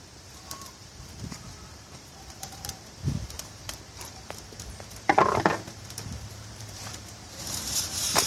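Fire of dry leaves and twigs crackling, with scattered sharp pops over a steady hiss. Near the end, louder rustling as dry leaves and branches are pushed into the flames.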